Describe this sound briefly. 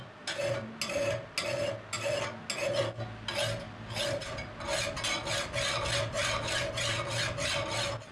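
Hand file rasping along the edge of a steel billhook blade held in a vise, reshaping and sharpening the cutting edge.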